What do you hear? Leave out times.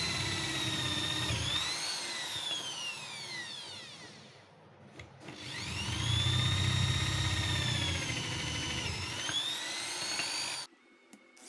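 Corded electric drill boring holes into teak wood, run in five separate bursts. Each burst winds up to a high motor whine and winds down again when the trigger is released, with short pauses between.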